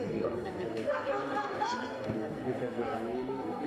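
Several people talking at once: steady, overlapping chatter of a small group in a room.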